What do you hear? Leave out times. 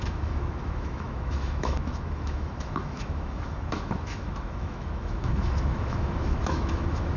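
Tennis racquets hitting the ball back and forth in a baseline rally.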